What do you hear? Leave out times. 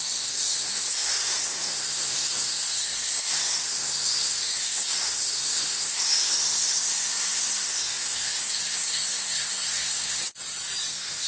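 Electric angle grinder with an abrasive disc running and grinding a steel machete blade.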